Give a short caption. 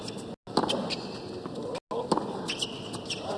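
Tennis rally: ball strikes and bounces over a murmuring stadium crowd.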